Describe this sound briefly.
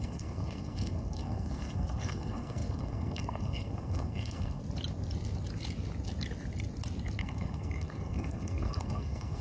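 Macaque biting and chewing dragon fruit close to the microphone: faint wet clicks and smacks.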